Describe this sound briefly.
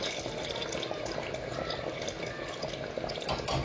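Battered banana slices frying in hot canola oil in a lidded saucepan: a steady sizzle with light crackling pops.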